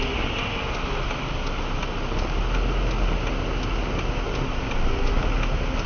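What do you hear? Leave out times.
Car driving on a highway: steady engine and road rumble.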